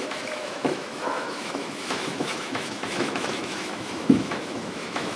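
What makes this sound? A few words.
whiteboard eraser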